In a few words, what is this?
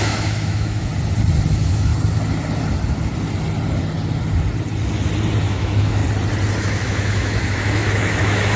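ocean waves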